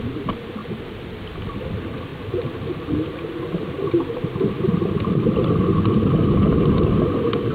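Muffled underwater sound of scuba divers breathing through regulators: a low bubbling rumble of exhaled air that swells to its loudest about five and a half to seven and a half seconds in, with a few faint clicks.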